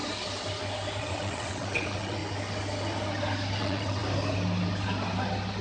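Automatic carpet washing machine running, with a steady motor hum and water spraying onto the carpet; a single short click about one and a half seconds in.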